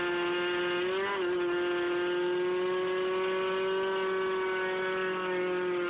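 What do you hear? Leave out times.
Front-drive car doing a burnout with only one drive tyre spinning.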